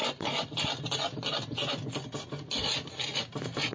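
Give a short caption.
Small metal spatula scraping and tapping over a thin flatbread on a hot black iron griddle, in runs of quick rasping strokes broken by short pauses.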